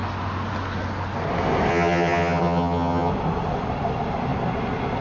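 Road traffic: a vehicle passing on the road, its engine and tyre noise swelling about one and a half seconds in and then fading back to a steady rumble.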